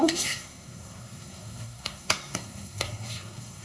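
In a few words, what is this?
spatula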